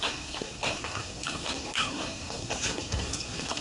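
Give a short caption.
Close-miked eating sounds: a person chewing and crunching fried mirchi bajji (batter-fried chilli fritter) and dal-soaked rice.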